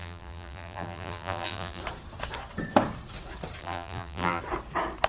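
A Great Dane galloping across a yard, its paws thudding unevenly, with one louder thump about two and a half seconds in, then panting close by near the end.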